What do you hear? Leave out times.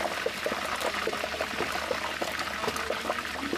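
Liquid poured in a thin stream from a pitcher onto a turkey in a large pot of hot oil, bubbling and crackling as it frying-sizzles.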